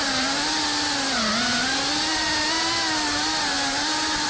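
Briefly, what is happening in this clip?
FPV quadcopter's motors and propellers whining loudly in flight, the pitch constantly rising and dipping with the throttle.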